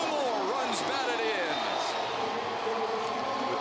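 A broadcast commentator's voice over the steady background noise of a ballpark crowd.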